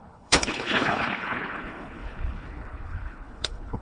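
A single rifle shot from a scoped FN SCAR-pattern semi-automatic rifle, about half a second in, its report echoing and dying away over about two seconds. A short, sharp click follows about three seconds after the shot.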